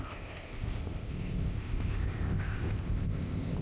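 Low road and engine rumble heard from inside a moving vehicle, growing slowly louder.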